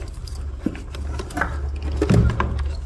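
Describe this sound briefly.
Wiring harness and plastic connectors of a Mercedes W204 front SAM fuse/relay module being handled and routed: irregular clicks, rustles and plastic knocks.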